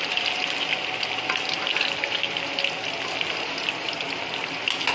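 Battered fish pieces deep-frying in hot oil in a wok, a steady sizzle with frequent small crackles and pops.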